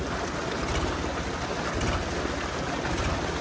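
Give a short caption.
Ford 3600 tractor's three-cylinder diesel engine running with a low, regular pulse, mixed with a steady rush of water pouring from a tube-well pipe into a concrete tank.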